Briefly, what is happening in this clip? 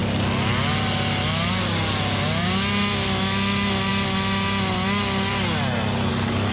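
Top-handle chainsaw cutting through an oak limb.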